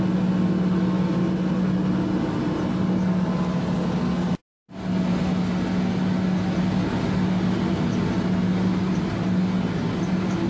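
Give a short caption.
Wabco 333FT motor scraper's Detroit Diesel 12V71T two-stroke V12 diesel engines heard from inside the cab, running steadily under load as the scraper travels, a loud even drone.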